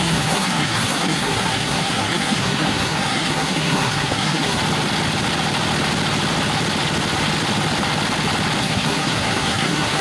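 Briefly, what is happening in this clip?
Band sawmill running steadily, its blade sawing lengthwise through a log of weru (Albizia procera) wood.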